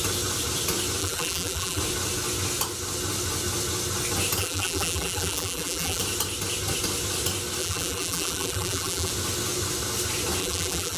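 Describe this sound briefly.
Homemade Scotch yoke flywheel engine being turned over by belt from a motor, a steady hum under fast crackling ticks, while it tries to fire without running on its own. The owner puts this down to timing, choke and perhaps compression issues still to be worked out.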